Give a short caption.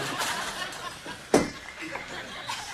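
A heavy thump as a man drops into an office chair.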